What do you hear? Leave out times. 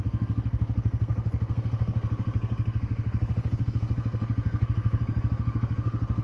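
Motorcycle engine running steadily while being ridden, its rapid firing pulses even and unchanging.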